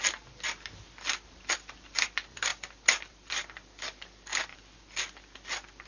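Wooden pepper mill grinding black pepper, with a short crunchy grinding stroke on each twist, about two a second.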